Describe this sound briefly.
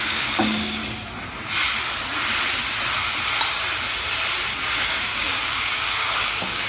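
Compressed air hissing from a paper baking-cup machine's pneumatic line.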